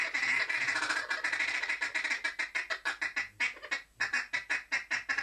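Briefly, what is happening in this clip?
Cadence duck call blown in fast feeding chatter: a rapid, nearly unbroken run of short clipped notes, the 'tiki-tiki' and 'didit' feeding sounds mixed together, imitating ducks feeding.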